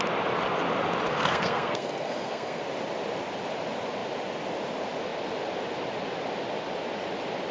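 Alpine river water rushing steadily over stones, with a few faint clicks in the first couple of seconds. The level drops a little about two seconds in and fades out at the end.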